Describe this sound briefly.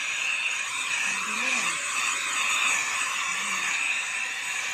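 Cordless handheld vacuum cleaner running with a steady high whine and rush of air as it vacuums the car's floor carpet and door sill.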